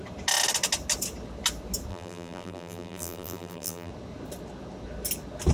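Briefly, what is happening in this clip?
Handling noises inside a stopped car's cabin over a low steady hum.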